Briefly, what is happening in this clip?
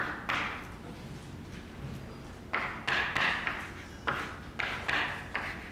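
Chalk writing on a blackboard: irregular taps of the chalk striking the board and short scratchy strokes, coming in bursts with brief pauses between them.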